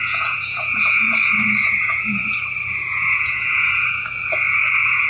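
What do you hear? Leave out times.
Frogs trilling in a steady night chorus, long calls with brief pauses between them, and faint scattered clicks as a raccoon chews crunchy food.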